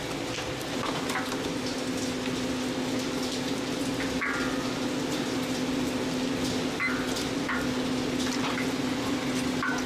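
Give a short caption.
Hot oil crackling and popping in a deep fryer as sweet potato balls fry, an even rain-like hiss with scattered sharp pops.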